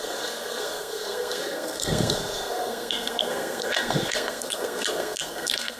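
Small plastic dolls and toy furniture being handled: a dull thump about two seconds in, then a run of sharp, irregular clicks and taps.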